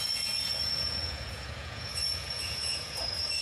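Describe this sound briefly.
Class 143 Pacer diesel multiple unit running in past the platform with a rising rumble and a few clicks from the wheels.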